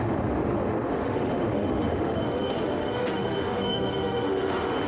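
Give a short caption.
Steady machinery noise of a car assembly plant floor.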